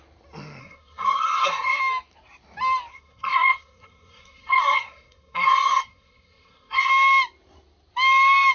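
Domestic geese honking loudly, about ten honks at roughly one a second, each a short nasal call. They are alarm and threat honks aimed at a dog the geese dislike.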